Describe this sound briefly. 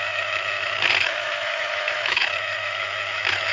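Yelmo EX 1303 electric citrus juicer running as an orange half is pressed onto its spinning reamer cone: a steady motor hum under the scraping of rind and pulp.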